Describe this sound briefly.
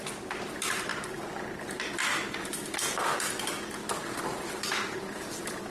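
English bulldog puppies' paws and claws scrabbling on a plastic potty-pad tray and tile floor, crinkling the pad: scattered light clicks and rustles.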